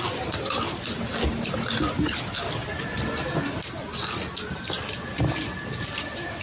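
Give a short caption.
Close-miked wet chewing and mouth sounds of someone eating rice and curry by hand: a steady run of lip smacks and squelching clicks.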